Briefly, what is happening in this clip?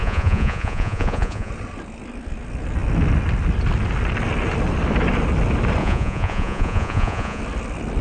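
Mountain bike descending a gravel trail: wind buffeting the camera microphone over the crunch and rattle of the tyres and bike on loose gravel, rising and falling in strength.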